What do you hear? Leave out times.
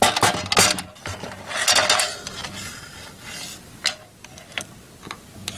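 Test leads and their probes being handled and laid into the multimeter's metal carrying case: scattered clicks and knocks against metal, with rustling of the leads between.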